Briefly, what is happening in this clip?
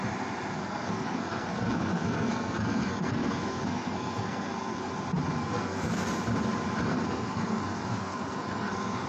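Sermac truck-mounted concrete boom pump running: a steady mechanical hum with a thin, even whine.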